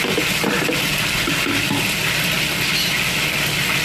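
Chicken sizzling as it sautés in oil in a pan: a steady frying hiss. A few light knocks come in the first two seconds.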